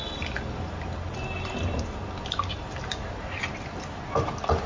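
Wooden spatula stirring duck pieces through coconut-milk curry in a pan: faint wet squishing, with two soft knocks near the end.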